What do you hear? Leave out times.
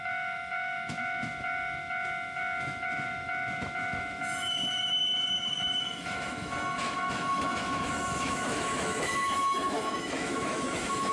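Japanese level-crossing warning bell ringing in a steady rhythm as an Ichibata Electric Railway electric train approaches.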